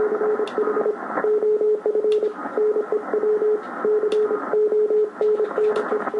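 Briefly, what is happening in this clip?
Morse code (CW) signal on the 40 m amateur band, received on an Icom IC-735 HF transceiver: a low keyed beep sending a steady run of dots and dashes. Under it is band-limited receiver hiss with occasional static clicks.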